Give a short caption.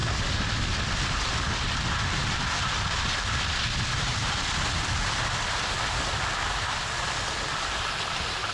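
Wind buffeting the microphone while skiing downhill, over a steady hiss of skis sliding on snow.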